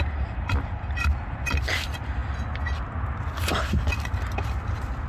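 Steel shovel blade chopping into root-filled soil around a buried iron piece: several sharp, irregularly spaced strikes, the loudest a little under two seconds in.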